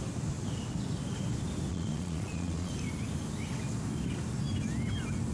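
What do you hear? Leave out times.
Birds chirping with many short, quick calls over a steady low rumble of wind on the microphone.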